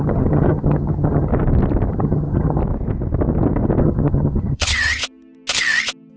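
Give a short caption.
Wind buffeting the camera microphone in loud, uneven gusts, with some handling rustle.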